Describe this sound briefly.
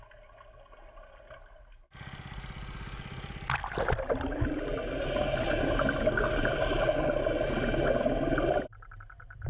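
Boat motor and propeller heard underwater: a steady whine.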